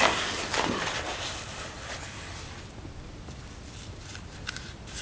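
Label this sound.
paper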